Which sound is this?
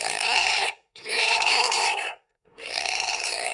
Zombie - subject C - zombie brat - crying.
Alien, Creature, Cry, Design, Fi, Fiction, Fiend, Ghoul, Horror, Monster, Sci, Science, Sci-Fi, Sound, Vocal, Voice, Zombie